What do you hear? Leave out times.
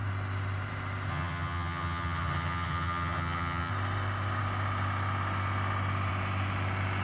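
Big six-cylinder diesel tractor engines of a Zetor 12145 and a John Deere 7800 running steadily under load while pulling tillage and seeding implements through heavy soil.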